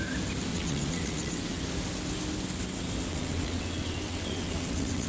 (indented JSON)
{
  "title": "Rue de Vars, Chindrieux, France - Prairie stridulante",
  "date": "2022-06-19 18:20:00",
  "description": "Par une chaude journée, les insectes stridulent dans une prairie sèche, le vent fait frémir les feuillages, quelques oiseaux des bois environnants chantent, tandis que la RD991 envoie ses ronronnements de motos plus ou moins agressifs .",
  "latitude": "45.82",
  "longitude": "5.84",
  "altitude": "249",
  "timezone": "Europe/Paris"
}